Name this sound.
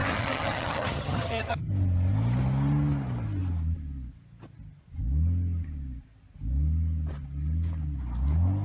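SUV engine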